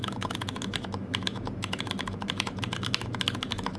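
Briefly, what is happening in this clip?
Alais R2 Alice-layout mechanical keyboard being typed on, with Hyperglide Brown tactile switches on a carbon fibre plate and GMK ABS keycaps.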